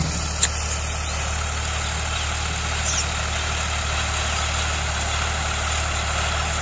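Tractor engine running steadily as it ploughs a distant field, a low drone. A single short click about half a second in.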